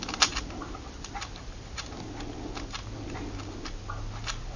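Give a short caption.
Hands working on a Flysky FS-ST8 radio control transmitter: scattered small clicks and taps of its plastic case and small switch parts as a switch is fitted.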